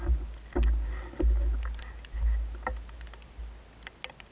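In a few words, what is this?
animal call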